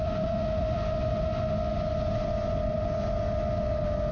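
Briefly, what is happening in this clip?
FPV drone's brushless motors whining in flight over a low rush of propeller wash and wind.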